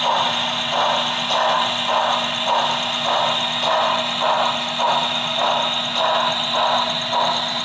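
Model steam locomotive's sound unit playing an even steam chuff, about one and a half to two puffs a second as the engine creeps along, over a constant electric hum and hiss.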